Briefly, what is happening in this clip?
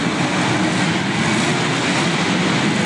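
Many demolition derby cars' engines running and revving together in a dense, steady din, with occasional rising and falling revs.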